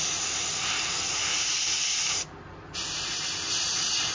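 Airbrush spraying paint in a steady hiss that cuts off for about half a second midway, then starts again.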